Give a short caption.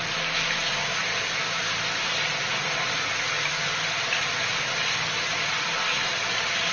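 Tap water gushing hard into a brim-full tiled bathroom tub, an even, steady rush as the tub overflows.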